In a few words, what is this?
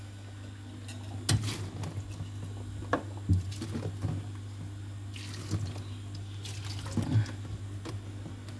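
pot and water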